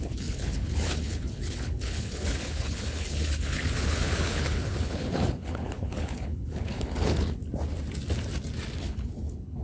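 Irregular crinkling and rustling with scattered sharp clicks, growing denser and louder for a couple of seconds near the middle.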